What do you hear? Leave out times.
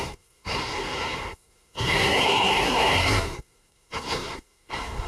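A man breathing hard with exertion: five breaths in and out, the first and third long, the last two short, each stopping abruptly into silence.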